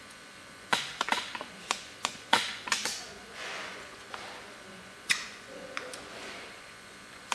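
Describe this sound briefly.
Light plastic clicks and brief handling rustles as a clear disposable needle-tip cartridge is handled and pushed onto a microneedle RF handpiece. They come in irregular clusters.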